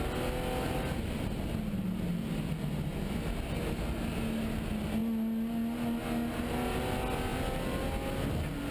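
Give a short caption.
BMW E36 325i Group N race car's straight-six engine, heard from inside the cabin, running hard at high revs.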